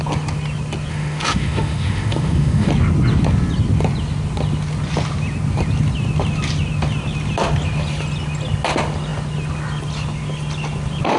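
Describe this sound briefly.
Open-air ambience over a steady low hum.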